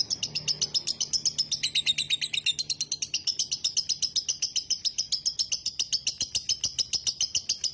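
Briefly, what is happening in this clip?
Fischer's lovebird chattering in the long, fast, unbroken 'konslet' style (ngekek panjang).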